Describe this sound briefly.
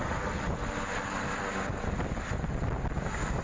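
Helicopter lifting off and climbing away: loud, steady rotor and turbine noise with a constant high whine over it.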